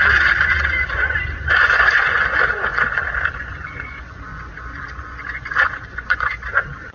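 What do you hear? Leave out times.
Car crash recorded from inside the car by its dashcam: low road rumble under several sudden crashes of impact, with two long loud noisy stretches of grinding and voices between them.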